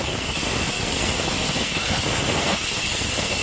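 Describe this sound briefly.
Large vertical band saw running.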